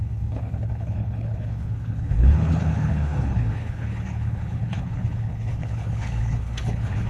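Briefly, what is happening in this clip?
Jeep engine idling as the Jeep crawls over boulders.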